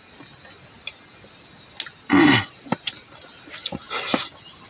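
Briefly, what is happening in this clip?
Insects chirring steadily at a high pitch, with scattered small clicks and smacks from hand-eating and chewing.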